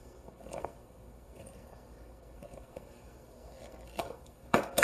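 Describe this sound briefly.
Handheld crank can opener cutting around the rim of a metal can.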